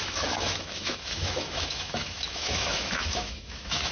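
Footsteps through dry grass, leaves and twigs: a run of irregular crackles and rustles.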